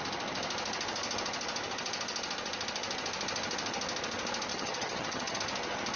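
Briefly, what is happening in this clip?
Alpha-configuration, air-charged Stirling engine built from a Chrysler RV2 car air-conditioning compressor, running steadily with no load. It makes a fast, even mechanical clatter.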